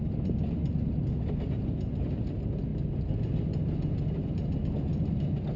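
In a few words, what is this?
truck engine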